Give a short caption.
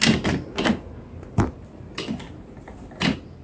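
Aristocrat soft-sided trolley suitcase being wheeled and tipped about on a hard stone floor by its telescopic handle: a dozen or so irregular knocks and clicks from its wheels and handle, faint.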